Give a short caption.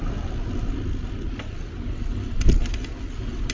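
A bicycle rides along a street, giving a steady low rumble of wind and road noise on the camera's microphone, with scattered sharp clicks and rattles.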